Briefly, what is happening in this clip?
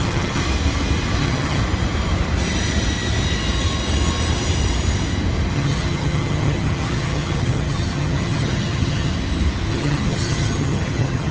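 Double-stack intermodal freight train rolling past on a curve: a steady rumble of wheels on rail, with wheel squeal that comes and goes at several different pitches.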